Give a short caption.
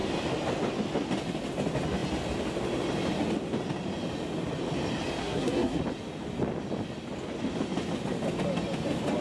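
Empty coal cars of a freight train rolling past.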